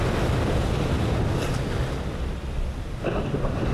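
Surf washing on a beach, with wind buffeting the microphone in an uneven low rumble.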